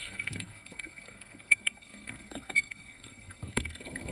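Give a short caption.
Scuba diver's regulator breathing, heard underwater through a camera housing.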